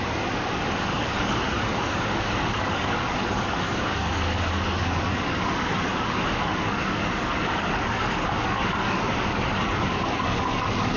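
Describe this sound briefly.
Steady rushing noise of sandstorm wind.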